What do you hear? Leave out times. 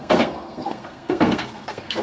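Metal livestock trailer gates and ramp rattling and banging as they are opened: a string of irregular clanks and knocks.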